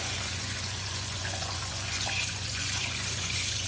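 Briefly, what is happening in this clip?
Tap water running steadily, splashing onto hands and a baby squirrel monkey as it is washed in a sink, with a steady low hum underneath.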